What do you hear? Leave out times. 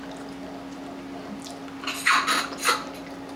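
Close-up wet eating sounds from a seafood boil.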